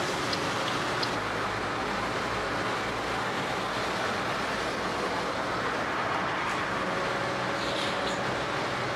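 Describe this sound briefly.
Car driving at steady speed, heard from inside the cabin: a steady mix of tyre noise and engine hum, with a faint steady tone that comes and goes.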